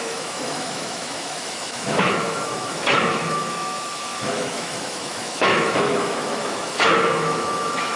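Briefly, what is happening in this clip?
CNC fully hydraulic die forging hammer (CFM C88K, 63 kJ) striking in a die.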